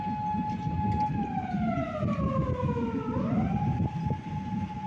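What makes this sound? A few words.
siren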